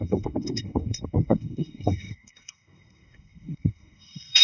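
Spanner clicking and tapping against the rocker levers of a stopped Cummins NT855 engine while the tappets are set: a quick run of sharp metallic clicks, a couple of soft knocks, then one bright ringing clink near the end.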